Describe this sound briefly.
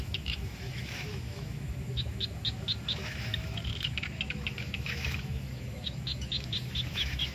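Outdoor ambience.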